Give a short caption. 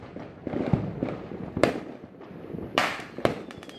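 Fireworks bursting overhead.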